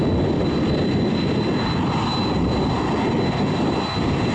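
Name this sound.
jet airliner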